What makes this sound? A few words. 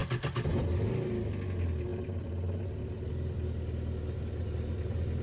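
personal watercraft engine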